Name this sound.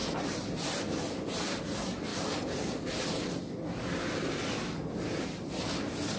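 chalkboard eraser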